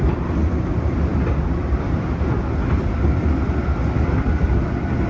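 JR 211 series electric multiple unit running, heard inside the passenger car: a steady low rumble of wheels on rail and the car body, with a faint whine coming in about halfway through.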